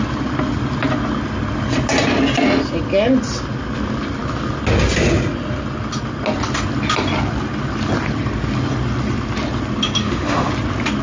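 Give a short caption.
Wooden spatula stirring noodles in a cooking pan, scraping and knocking against the pan several times.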